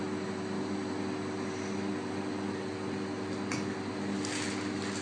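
Steady hum of a running chocolate tempering machine, with a few short rustling scrapes near the end as a piping bag is filled with milk chocolate.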